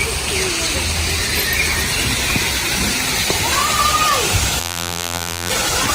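Steady hiss of running water from a shallow stream and small waterfall, with a few faint bird chirps.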